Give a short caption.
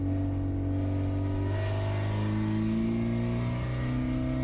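Race car engine under hard use.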